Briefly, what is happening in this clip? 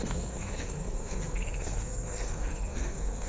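Chorus of crickets in grass, a steady high-pitched trill that does not let up.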